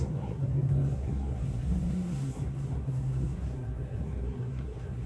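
Low, steady drone of propeller aircraft engines.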